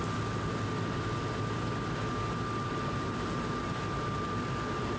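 Steady roar of a commercial gas wok range and kitchen fans, with a thin, steady whine over it.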